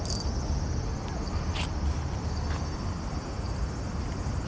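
Outdoor ambience: a steady low rumble with a steady high buzz over it, and a couple of brief high chirps, one near the start and one about two seconds in.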